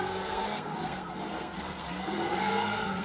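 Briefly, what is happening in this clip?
Pickup trucks spinning donuts on pavement.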